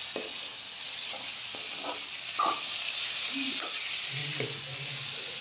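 Chopped onions and tomatoes sizzling in mustard oil in a steel kadhai as a steel ladle stirs them, with a couple of sharp clinks of the ladle on the pan. The tomatoes are cooking down to release their water.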